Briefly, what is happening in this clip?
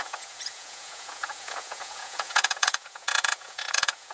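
Thin wire being twisted and worked by hand close by: a run of fine clicks and scratches.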